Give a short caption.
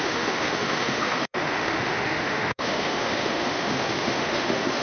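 Heavy tropical rain falling steadily, a constant even hiss of rain on grass and ground.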